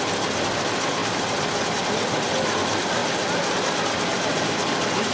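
Steady mechanical running noise mixed with the general din of a busy exhibition hall, even in level with no distinct strikes or rhythm.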